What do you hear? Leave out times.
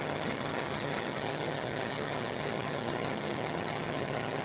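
Jersey Devil Coaster train climbing its lift hill: a steady mechanical hum and rattle that slowly fades as the train rises away.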